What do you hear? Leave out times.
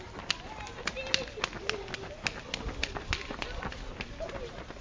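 Roadside spectators talking indistinctly.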